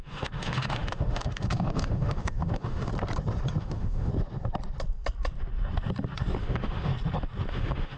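Handling noise on a body-worn camera while its wearer moves low through grass and dry leaf litter: a steady low rumble with many irregular knocks, clicks and rustles.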